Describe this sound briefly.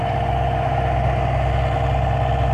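John Deere 50G compact excavator's diesel engine running steadily under work.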